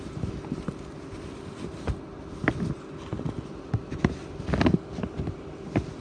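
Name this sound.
camera handling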